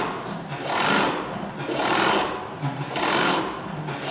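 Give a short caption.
Pole lathe turning a wooden handle.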